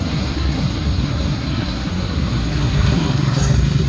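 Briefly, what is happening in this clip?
Steady engine hum and road noise from a moving vehicle in traffic.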